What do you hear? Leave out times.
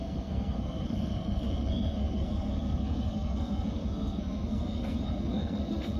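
A locomotive-hauled train rolling slowly past: a steady low rumble of locomotive engines and wheels from an HLD 77 diesel, an HLE 27 electric locomotive and double-deck coaches, with a faint high whine slowly rising in pitch.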